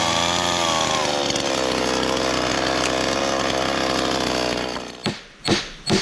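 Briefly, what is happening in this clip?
Two-stroke chainsaw running.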